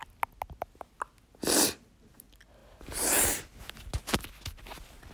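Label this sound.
face patting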